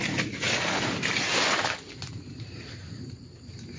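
Dry leaves and foliage rustling and crackling as a person moves among cacao trees, loud for about two seconds and then stopping. After that only faint, steady, high-pitched insect calls remain.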